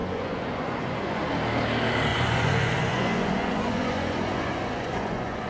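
A motor vehicle's engine and tyres passing close on a city street, swelling to loudest about one and a half to two and a half seconds in and then fading, over a steady low engine hum.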